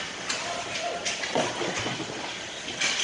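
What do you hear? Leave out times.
Ice hockey play on an indoor rink: skate blades scraping the ice and sharp clacks of sticks and puck, repeated throughout, with spectators' voices in the background.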